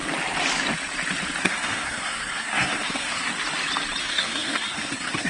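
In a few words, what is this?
running water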